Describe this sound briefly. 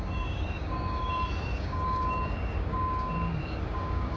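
Reversing alarms on construction vehicles.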